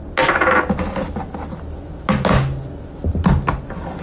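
Hard objects being handled close to the microphone: a short rattle, then two sharp clicks with a brief ring, then a few lighter clicks.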